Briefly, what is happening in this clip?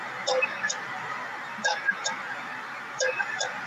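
Stylus tip clicking and tapping on a pen tablet while handwriting.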